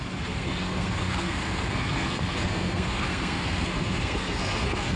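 Motorboat and water-taxi engines running steadily on a canal, mixed with wind noise on the microphone.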